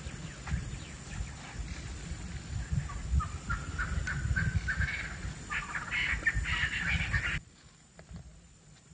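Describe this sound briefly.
Wild birds calling.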